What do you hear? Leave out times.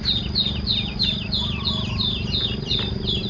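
A brood of newly hatched ducklings peeping.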